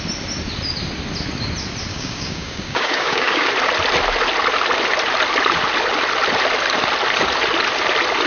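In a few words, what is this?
stream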